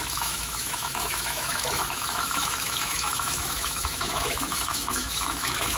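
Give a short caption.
Tap water running steadily into a stainless steel sink as lettuce leaves are rinsed and rubbed under the stream.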